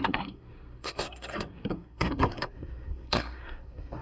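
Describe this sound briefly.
Metal chain and ring latch of a wooden field gate clinking and rattling as the gate is unfastened and swung, in several short clusters of sharp metallic clinks and wooden knocks.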